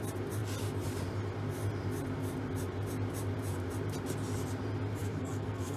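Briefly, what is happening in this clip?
A pencil scratching on paper in quick, repeated short strokes as a sketch is drawn and shaded, over a steady low hum.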